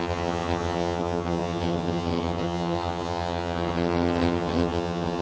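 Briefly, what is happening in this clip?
Water pouring over a low-head dam spillway: a steady rushing.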